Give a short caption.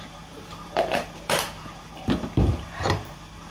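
Kitchen clatter: a series of separate metal clinks and knocks from a spoon and cookware being handled at a pan.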